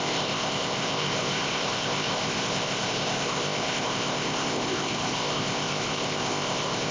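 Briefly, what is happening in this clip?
Band sawmill running, its blade cutting lengthwise through a teak log: a steady, loud noise of motor and blade in the wood.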